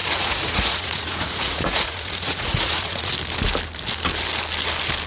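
Gloved hands in thin plastic food-prep gloves squeezing and tossing curly instant noodles on a steel tray: a steady crinkling rustle of plastic and noodles, with a few brief clicks.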